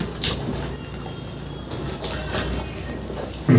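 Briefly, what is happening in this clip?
Close-up eating sounds: fingers squishing rice into egg curry, with chewing and wet mouth sounds.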